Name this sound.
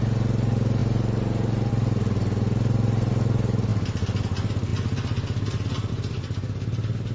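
lawn tractor engine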